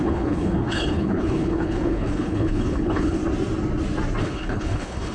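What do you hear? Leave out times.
2 ft narrow gauge train running along the track with a steady rumble and clatter of the wheels over the rails.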